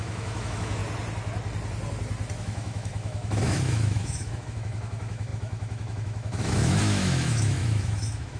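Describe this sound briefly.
Yamaha Vixion's single-cylinder fuel-injected engine idling steadily and blipped by hand on the throttle a few times.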